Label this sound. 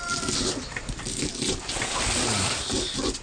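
rooster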